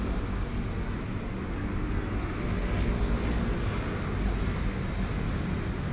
walking in the Tianxiang Rd., from Minquan W. Rd., From the intersection into the small roadway Traffic Sound, Binaural recordings, Zoom H4n+ Soundman OKM II